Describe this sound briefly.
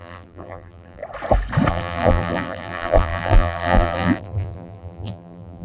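Canoe paddling.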